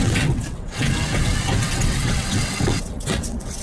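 Knocks and clatter, then a cordless drill running steadily for about two seconds and stopping abruptly, as screws are backed out of the RV's wooden ceiling beams.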